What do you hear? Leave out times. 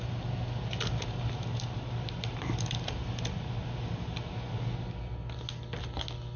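Small scattered clicks and crinkles of fingers peeling adhesive tape off the video cable connector on the back of a laptop LCD panel and prying the connector loose with a pick tool, over a steady low hum.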